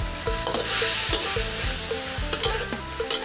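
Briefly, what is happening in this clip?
Raw eel pieces frying in hot oil and red curry paste in a metal wok, sizzling steadily, while a metal spatula stirs them with repeated scrapes and knocks against the pan.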